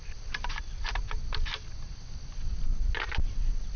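Sharp metallic clicks and rattles of a Smith & Wesson M&P15-22 rifle being handled and loaded, in two clusters about two seconds apart, over a steady low rumble.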